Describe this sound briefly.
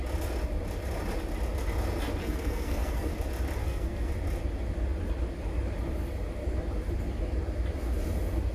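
Steady low rumble of a moving vehicle running without a break.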